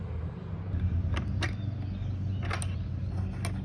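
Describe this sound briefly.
Scattered sharp clicks and knocks of a Grizzl-E charger's enclosure striking and sliding against its metal wall-mounting bracket as it is pushed on and slid down into place, over a steady low hum.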